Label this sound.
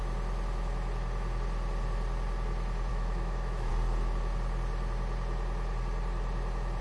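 backhoe engine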